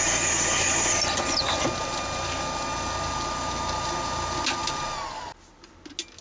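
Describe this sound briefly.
Chinese mini lathe running steadily while a carbide-tipped multi-purpose drill in the tailstock bores into a spinning stone sphere, with a high whine over the machine noise.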